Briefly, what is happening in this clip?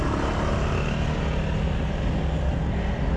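Steady road and wind noise recorded on a bicycle climbing.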